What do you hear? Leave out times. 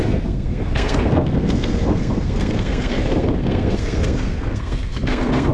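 Wind buffeting the camera microphone as a mountain bike rolls fast down a dirt singletrack, a continuous low rumble broken by frequent knocks and rattles of the bike over bumps.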